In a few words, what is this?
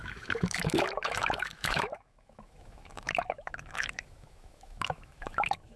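water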